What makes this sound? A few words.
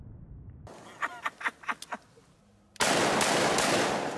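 shotgun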